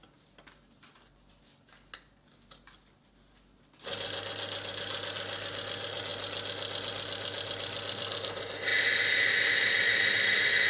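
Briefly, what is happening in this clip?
Bench oil friction tester: a few sharp clicks and knocks as it is handled.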